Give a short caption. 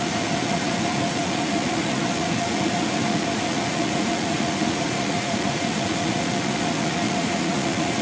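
Steady cabin noise of a Boeing 777-300ER airliner in flight: an even roar of engines and rushing air with a constant hum running through it.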